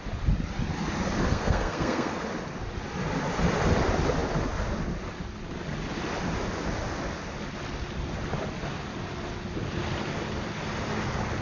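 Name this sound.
boat wake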